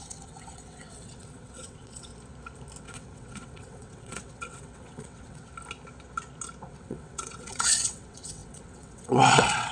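Table sounds of a mukbang meal: small clinks and taps of dishes and a glass, and a man drinking cola from the glass. About seven and a half seconds in comes a short breathy burst, then a drawn-out "wa" from him near the end.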